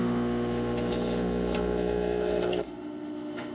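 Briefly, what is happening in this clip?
Espresso machine's pump humming steadily while a shot pours into a glass.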